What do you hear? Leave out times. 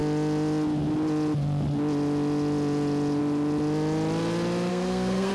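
Yamaha MT-09's inline three-cylinder engine, loud through an Akrapovic carbon exhaust, heard from on board while riding. The revs climb and fall again and again, with sudden drops in pitch as it shifts gear.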